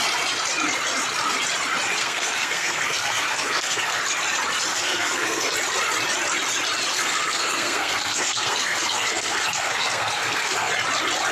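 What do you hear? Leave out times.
Heavy rain pouring steadily on trees and foliage, an even dense hiss.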